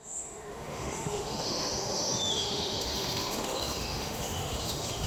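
A thin stream of water pouring and splashing steadily onto a small plastic toy on a wet rock, with birds chirping in the background.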